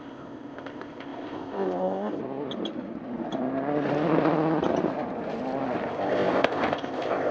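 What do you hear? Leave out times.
Ford Focus RS WRC rally car's turbocharged four-cylinder engine revving hard, its pitch repeatedly climbing and dropping through gear changes and lifts.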